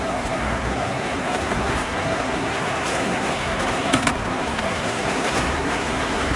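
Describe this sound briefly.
Model trains running on the layout: a steady rumble of wheels and motors on the track.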